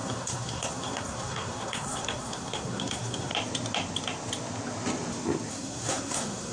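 Irregular light clicks and clinks of metal while oil is dripped onto a thin steel mini griddle plate resting on a wire rack and wiped in with a paper towel for seasoning, over a steady low hiss.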